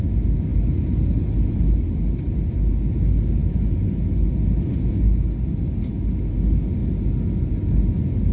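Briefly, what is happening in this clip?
Jet airliner cabin noise during the climb after takeoff: a steady low rumble of engines and airflow heard inside the cabin, with a faint steady whine above it.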